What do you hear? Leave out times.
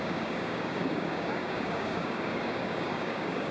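Steady rush of water pouring down a salmon fish ladder into a pool packed with returning salmon that churn the surface.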